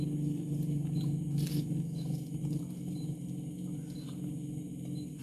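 Eating rice with the fingers from a plate: a brief scrape a little over a second in, over a steady low hum, with faint short high chirps about once a second.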